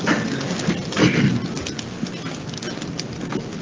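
Chairs and clothing rustling as a roomful of people sit back down, with scattered clicks and knocks and a couple of louder shuffles.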